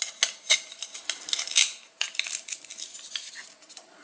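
Hard plastic toy food being handled: a toy corn cob and its plastic husk leaves clicking and scraping over a plastic bowl of toy pieces, a quick run of small clicks with a short pause a little past halfway.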